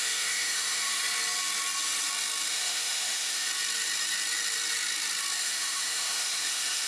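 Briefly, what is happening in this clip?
Angle grinder with a cut-off disc, clamped in a jig, running steadily under load as it cuts through steel plate: a steady whine of several held tones over a grinding hiss, unbroken throughout.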